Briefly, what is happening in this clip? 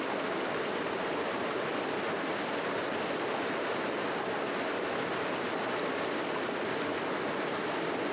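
Rocky river rapids.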